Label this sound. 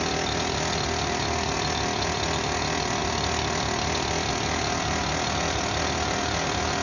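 jackhammer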